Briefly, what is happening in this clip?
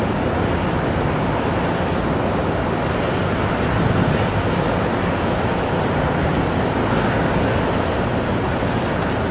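Steady roar of a British Airways Boeing 777's jet engines as the airliner rolls out and taxis after landing.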